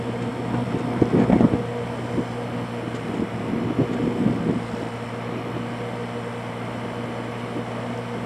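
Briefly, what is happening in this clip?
Motorbike engine running steadily at cruising speed, heard from the bike itself, with wind rushing over the microphone.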